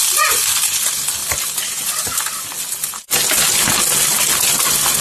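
Beaten eggs sizzling in hot oil in a non-stick frying pan, a steady hiss with scattered crackles. The sizzle breaks off for an instant about three seconds in, then resumes with more crackling.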